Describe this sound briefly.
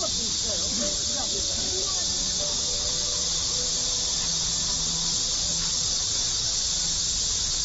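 Steady, high-pitched drone of a cicada chorus, unbroken throughout, over a low street rumble.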